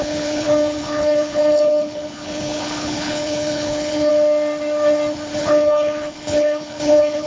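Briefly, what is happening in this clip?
CNC router spindle running at a steady high whine while the bit carves wood, with a hiss of cutting underneath.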